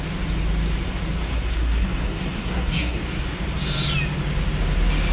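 A kitten mewing: a short high call about three seconds in, then a longer one falling in pitch just before four seconds, over a low steady hum.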